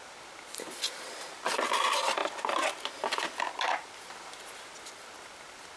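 Handling noise as a glass nail polish bottle is put down and the next one picked up: a run of small clicks, taps and rustles for about three seconds, the sharpest clicks near the end.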